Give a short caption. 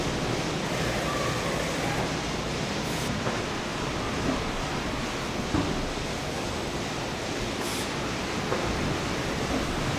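Steady mechanical noise of a case-packing line running.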